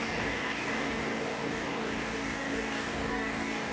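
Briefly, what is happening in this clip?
Tractor engine running at a steady, unchanging speed.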